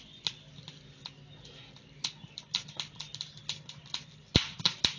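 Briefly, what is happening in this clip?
Batter-coated taro slices frying in hot oil in an iron wok, with irregular sharp crackling pops.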